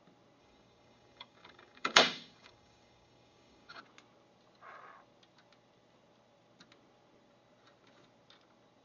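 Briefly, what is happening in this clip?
Scattered small clicks and taps as tiny u.fl coaxial connectors are pressed onto the sockets of a router circuit board by hand and with a screwdriver tip.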